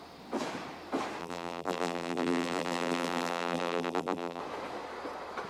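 A train passing on the rails, its wheels clacking over the rail joints. The sound grows to its loudest about halfway through, then fades.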